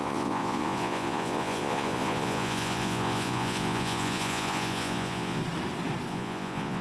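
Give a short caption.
Passenger coaches rolling past on the rails, with steady loud wheel-on-rail noise.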